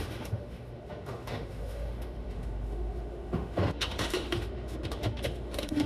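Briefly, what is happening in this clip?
Kitchen handling sounds: a refrigerator door opened and a plastic pitcher set inside.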